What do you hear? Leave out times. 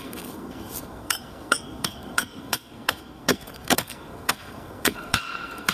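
A hand saw cutting through wood in two spells of back-and-forth strokes.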